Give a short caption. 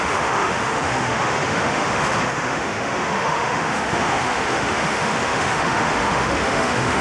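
Steady rushing noise of a thunderstorm's wind and rain, with a few faint ticks.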